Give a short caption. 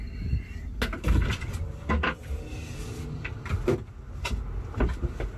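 Dishes, pots and utensils clattering and knocking as they are handled at a small sink and counter, in many separate sharp strikes.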